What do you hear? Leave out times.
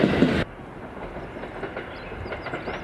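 Diesel railcar running on the line, getting louder as it approaches.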